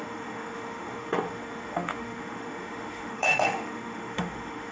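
Kitchenware being set down on the countertop: a few separate knocks, as when a round wooden rolling board is put in place, and a louder cluster of clatter with a short ringing metallic clink about three and a half seconds in.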